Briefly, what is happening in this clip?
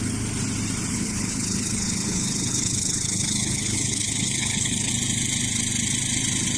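Ferrari 95RS compact tractor's 40 hp Lombardini diesel engine running steadily under load while it drives a brush-cutter attachment through weeds, a steady engine note under a constant rushing hiss from the cutter.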